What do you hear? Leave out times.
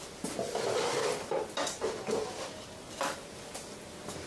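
Knocks and scraping of wood as the panel of a wooden storage box is handled and taken off.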